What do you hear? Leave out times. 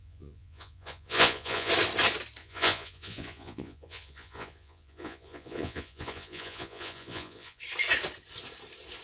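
Plastic bags and clothing rustling and crinkling in irregular bursts, with occasional knocks, as items are pulled from bags and packed into a cardboard box, over a low steady hum.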